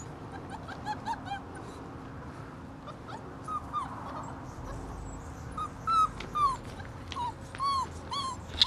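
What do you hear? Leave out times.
Bernese Mountain Dog puppy whimpering and yipping in short, high calls. A loose run comes early.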